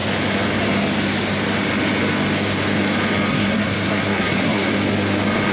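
Coffee roaster's cooling tray running with a steady hum and even rushing noise, as cooled roasted beans pour out through the discharge chute into a plastic bag.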